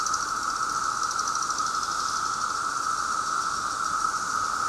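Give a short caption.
A chorus of 17-year periodical cicadas (Brood X) droning steadily at one pitch, with a fainter, higher buzzing above it that swells a few times.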